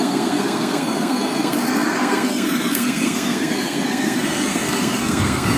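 Steady hiss of untuned FM radio static playing from an MZ M423SP soundbar in FM mode.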